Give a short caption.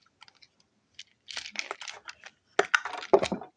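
Small plastic toy railway trucks handled close to the microphone: scattered clicks, light rattles and rubbing of plastic and fingers.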